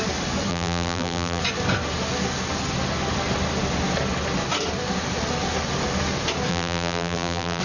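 Stir-fry of vegetables and rice noodles sizzling in a frying pan as it is stirred and tossed, with a few sharp clicks of the utensils against the pan.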